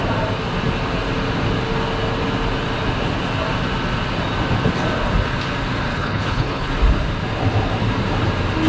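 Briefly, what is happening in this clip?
Running noise of a Kintetsu 22000 series ACE limited express electric train heard from on board: a steady rumble of wheels on rails.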